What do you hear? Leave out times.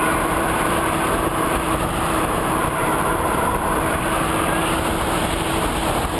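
Wind rushing over an onboard action camera on a Multiplex Easy Star RC foam plane in flight, with the steady hum of its electric pusher motor and propeller underneath.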